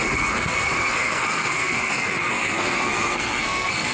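Battery-powered ride-on toy Mustang driving across grass: its electric motors and gearbox give a steady, even whine over the rustle of the plastic wheels.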